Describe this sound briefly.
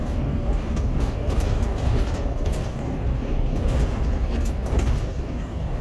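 Scania N94UD double-decker bus running, heard from inside the lower deck: a steady low rumble from its Scania DC9 9-litre diesel and the road, with a faint engine and driveline whine and scattered rattles and clicks from the body and fittings.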